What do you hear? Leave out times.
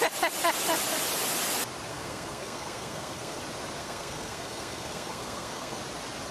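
Steady rush of a large waterfall pouring into a rocky pool.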